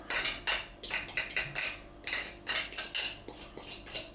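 A metal fork scraping and clinking against a glass bowl, about three quick strokes a second, as beaten eggs are scraped out into a saucepan. The loudest clink comes at the very end.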